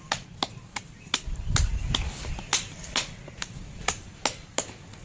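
Palms slapping a ball of maize-flour dough, flattening it by hand into a makki ki roti: a run of sharp, irregular pats, about two to three a second.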